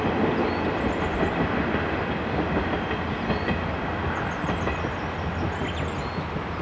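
Distant KiHa 110 series diesel railcars running along the line: a faint rumble that slowly fades. Birds chirp now and then.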